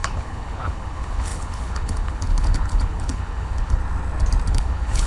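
A few faint, scattered clicks from a computer keyboard and mouse, over a steady low hum.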